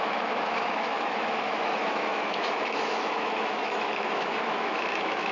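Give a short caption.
Steady road noise of a car driving on pavement, heard from inside the cabin: a rushing of tyres and engine.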